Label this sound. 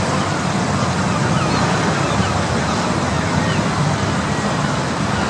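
sea waves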